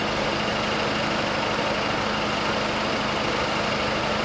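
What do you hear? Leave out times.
Steady background hum of idling road traffic: a constant low drone under an even hiss, with no crossing bells ringing and no train passing.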